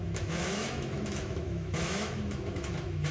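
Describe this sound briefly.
Volkswagen Golf IV's five-cylinder V5 engine being revved in a series of blips, its pitch rising and falling several times. It runs through an exhaust with one of its silencers removed: still quiet, but with some five-cylinder character audible.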